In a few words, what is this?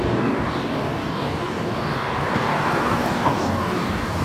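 crowd murmur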